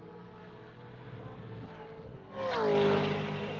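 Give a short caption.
V8 Supercars race cars lapping a circuit: engine note building as a car approaches.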